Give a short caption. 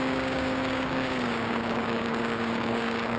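Electric motor and propeller of a Parkzone T-28 Trojan RC model plane humming steadily in flight, under a loud rush of wind across the camera.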